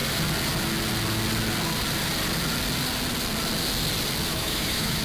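Steady gym room noise: an even hiss with a faint low hum.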